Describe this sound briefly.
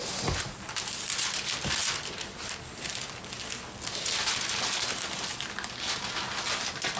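Bible pages being turned, a run of soft, irregular paper rustles and crinkles.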